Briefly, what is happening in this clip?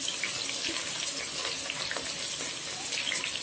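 Sliced onions sizzling and crackling as they go into hot oil in a pressure cooker, an even hiss full of small pops.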